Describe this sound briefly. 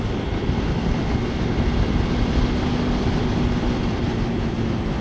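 Hero XPulse 200 4V motorcycle's single-cylinder engine running under way, its note rising and falling gently with speed, over a steady rush of wind and road noise on the microphone.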